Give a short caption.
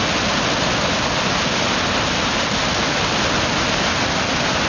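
Brown monsoon floodwater pouring over a curved weir and churning into white water below: a steady, unbroken rush of water.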